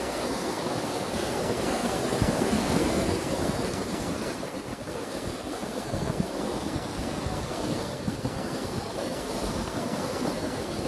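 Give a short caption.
Sea surf breaking over rocks.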